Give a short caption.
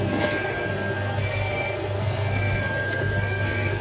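Steady hum and high whine of powered-up workshop machinery.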